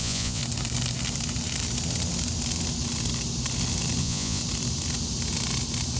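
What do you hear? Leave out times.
Cicada buzzing: a harsh, steady hiss with brief crackling spurts throughout.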